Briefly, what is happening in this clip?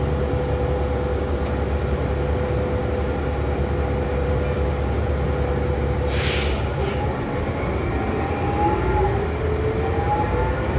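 Interior of a New Flyer XD40 diesel city bus idling with a steady whine while stopped.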